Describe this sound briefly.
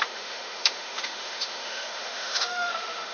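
Irregular clicks, clinks and clattering of hard objects being handled.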